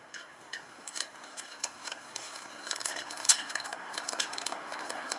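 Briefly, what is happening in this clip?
Metal clinking and clattering as a portable liquid-fuel camping stove and its metal parts are handled and set up.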